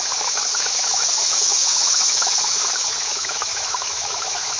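Running water, a stream trickling and splashing steadily, with a strong high hiss.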